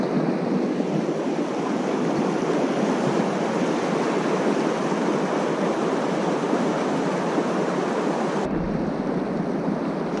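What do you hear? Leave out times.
Shallow river running fast over stones, a steady rush of water.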